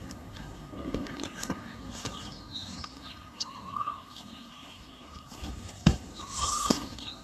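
Birds chirping and calling, with scattered small clicks and mouth sounds from eating by hand close by, and one sharp click about six seconds in.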